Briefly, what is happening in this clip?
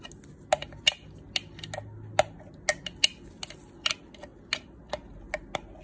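Irregular sharp clicks and taps of a utensil scraping and knocking against a glass chopper bowl as pureed papaya is scraped out of it, some in quick runs of several taps.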